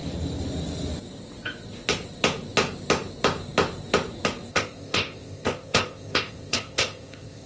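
Hand hammer striking a red-hot steel hammer head on an anvil, about three blows a second with a short break near the end: the finishing blows that dress a flatter being forged from a 2 kg sledge. A steady low rush cuts off about half a second in, before the blows begin.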